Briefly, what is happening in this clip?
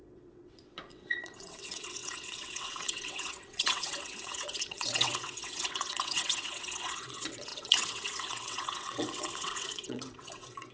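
Water running from a bathroom tap into the sink.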